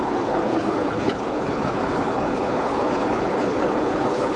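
Lxd2 narrow-gauge diesel locomotive running steadily with the train under way, its engine drone mixed with running noise from the wheels and track.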